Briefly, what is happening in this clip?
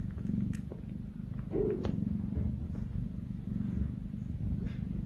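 A cat purring steadily, a low continuous rumble, with a few faint clicks over it.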